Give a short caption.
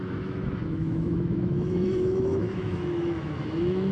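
Lotus Elise's swapped-in Honda K20A inline-four engine revving hard. Its pitch climbs and falls again and again as the car accelerates and lifts through the corners.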